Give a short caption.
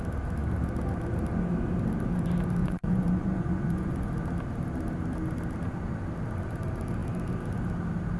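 Steady mechanical hum made of several constant tones over a low drone.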